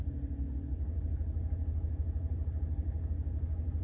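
A 2021 RAM 1500's Hemi V8 idling steadily, heard from inside the cab as a low, even hum.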